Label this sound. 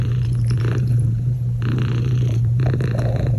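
cat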